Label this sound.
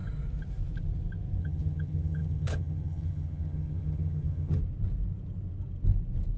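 turn signal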